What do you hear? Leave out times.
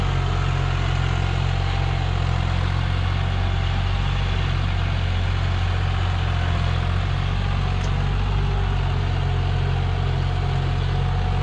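John Deere 5105 tractor's three-cylinder diesel engine running steadily under load as it hauls a loaded soil trolley, a constant low engine drone.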